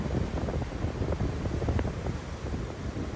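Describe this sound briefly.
Atlantic surf breaking and washing in over the shallows, a steady rushing wash, with wind buffeting the microphone.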